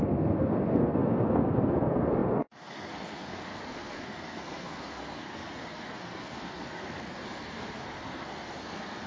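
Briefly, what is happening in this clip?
An off-road vehicle engine running with wind noise on the microphone.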